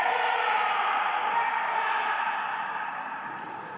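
People shouting and cheering at the end of a rally as a point is won, with one long held shout that dies away over about three seconds.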